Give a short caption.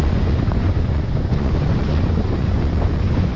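Loud, steady wind buffeting on the microphone: a continuous low rumbling rush.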